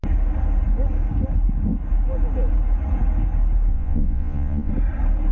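Wind rumbling over a bike-mounted camera's microphone while riding a road bike, with tyre and road noise underneath. The sound cuts out for an instant about a third of half a second in.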